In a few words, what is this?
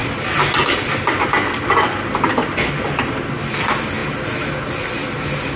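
hand tool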